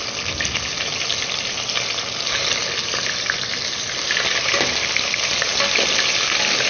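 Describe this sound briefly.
Breaded artichoke hearts deep-frying in hot canola oil.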